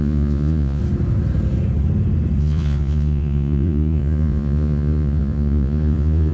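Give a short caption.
ATV engines running continuously, their revs rising and falling.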